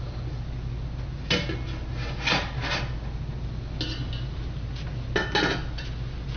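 Stainless steel communion trays and their lids clinking and clattering as they are stacked and set down on a table: a few separate sharp metallic knocks, the loudest about two and a half seconds in.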